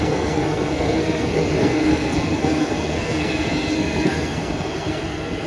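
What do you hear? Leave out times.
Passenger coaches of a departing express train rolling past on the rails.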